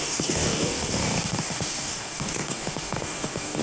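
Irregular crackling and popping of a log fire, coming from the fireplace video playing on a TV, heard faintly over a light hiss. The pops come thicker from about a second in.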